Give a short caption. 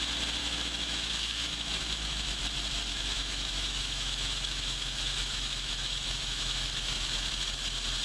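1979 Toyota 20R 2.2-litre four-cylinder engine idling cold, with the air cleaner off the carburetor.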